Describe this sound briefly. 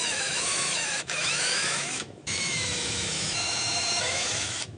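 Handheld power drill boring a hole through a PVC pipe end cap, the motor's pitch rising and falling with the trigger.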